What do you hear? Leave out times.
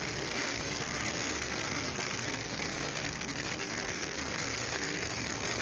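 North American T-28C's Wright R-1820 nine-cylinder radial engine running at low power, heard from inside the cockpit as a loud, steady roar mixed with airflow noise while the plane rolls along the runway.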